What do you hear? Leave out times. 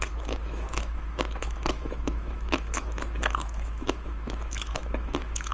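Close-miked biting and chewing of frozen ice cream bars: irregular crisp crunches and small crackles as the frozen coating breaks.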